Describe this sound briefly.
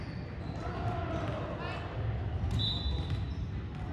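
Echoing sports-hall sound of volleyball play on a hardwood court: scattered thuds of balls being hit and bouncing on the floor, brief high squeaks of sneakers, and players' voices calling and chatting.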